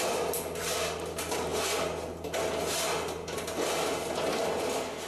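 Hand snips cutting through sheet metal, a rasping scrape with each squeeze of the handles, about one stroke a second, fading out near the end.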